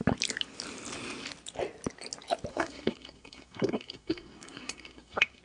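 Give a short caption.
A person chewing cheese pizza, with a steady run of irregular mouth smacks and clicks and a few longer spells of chewing.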